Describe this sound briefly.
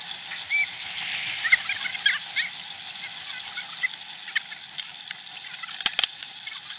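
Bicycle being ridden, its drivetrain giving a steady ratchet-like ticking whir, with a few sharp clicks and rattles now and then.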